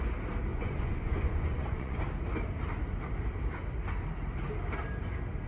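Freight train rolling away, a steady low rumble with faint wheel clicks over the rail joints.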